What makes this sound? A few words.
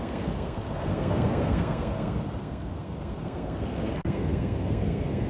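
ocean waves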